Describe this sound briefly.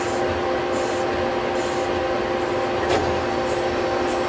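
Citizen Cincom L12 Swiss-type CNC lathe turning a brass part.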